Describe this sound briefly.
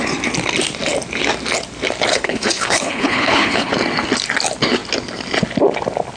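A person biting into and chewing crunchy fast food, with a steady run of crisp crunches and wet chewing noises.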